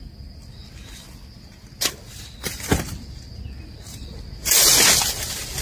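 Dry corn stalks, leaves and husks crackling and rustling as ears of field corn are picked by hand: two sharp snaps, about two and three seconds in, then a louder burst of rustling and tearing near the end. A faint steady high-pitched whine sits underneath until that burst.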